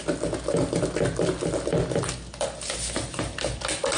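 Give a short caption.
Spatula stirring thick banana cake batter in a plastic bowl.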